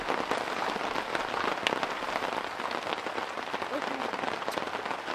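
Rain falling hard, a dense steady patter of drops.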